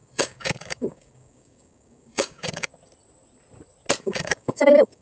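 Three shots from a Brocock (BRK) Sniper XR Sahara PCP air rifle, about two seconds apart, each a sharp crack followed by a few quick lighter clicks. A short pitched sound follows the third shot near the end.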